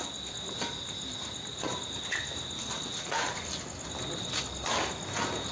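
Badminton rackets striking the shuttlecock in a fast rally: about six sharp smacks, some in quick pairs, the loudest about four and a half seconds in. Crickets chirr steadily underneath.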